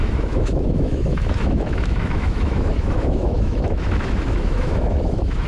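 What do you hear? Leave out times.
Wind rushing over a helmet or handlebar camera microphone with mountain bike tyres rolling over loose gravel and dirt, and the bike rattling on the rough trail surface at speed.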